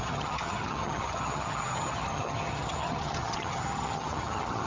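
Evening waterside ambience: a steady high insect trill over a soft background hiss, broken by a few sharp clicks.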